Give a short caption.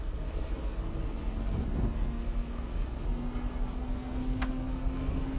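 Air-cooled 3.0-litre flat-six of a 1982 Porsche 911SC with SSI headers and a Dansk 2-in-2-out muffler, running hard at track speed and heard from inside the cabin over heavy wind and road noise.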